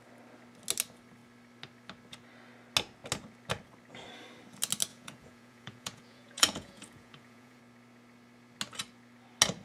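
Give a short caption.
Torque wrench clicking as the 8 mm crankcase bolts of a Kawasaki KX125 two-stroke engine are tightened in turn: sharp single clicks at irregular intervals.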